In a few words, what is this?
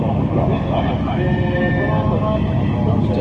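car engine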